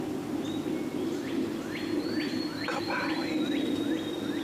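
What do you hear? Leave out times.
Woodland birdsong: a songbird sings a quick run of short falling notes over a steady low background hum.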